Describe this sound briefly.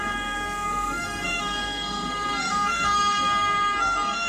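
Ambulance two-tone siren alternating between a high and a low note.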